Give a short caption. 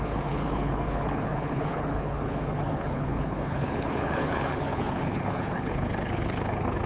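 AgustaWestland AW109 Trekker air-ambulance helicopter flying past, its rotor and turbine engines making a steady drone.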